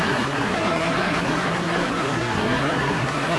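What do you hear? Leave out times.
Helicopter in flight heard from inside the cabin: a loud, steady drone of engine and rotor with a constant whine over it.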